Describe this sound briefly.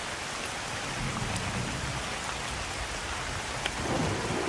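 Steady rain falling, an even hiss with a low rumble underneath.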